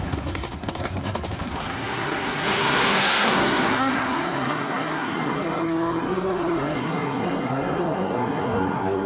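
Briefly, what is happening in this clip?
Drag radial race car engines running hard on a drag strip.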